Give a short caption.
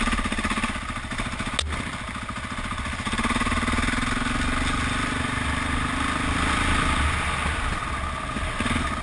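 KTM 400 EXC's single-cylinder four-stroke engine running under way, its note rising and falling with the throttle.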